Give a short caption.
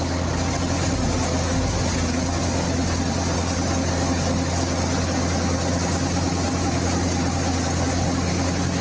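Rice combine harvester running steadily while it cuts ripe rice: a loud, even engine hum with the machine's working noise over it.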